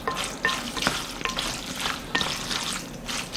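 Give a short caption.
Chopsticks mixing thick black-bean sauce through noodles in a glass bowl: wet, sticky sliding and squelching with many small ticks, and now and then a light clink of the chopsticks against the glass.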